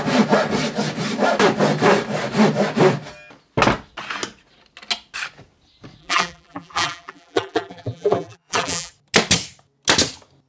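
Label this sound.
hand saw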